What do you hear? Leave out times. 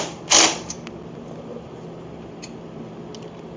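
Quarter-inch cordless impact driver run in short bursts, driving in the bolts of a motorcycle footboard bracket.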